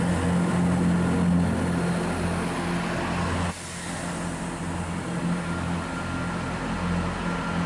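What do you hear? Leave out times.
Chiltern Railways diesel multiple unit's underfloor engines running steadily as the train moves along the platform.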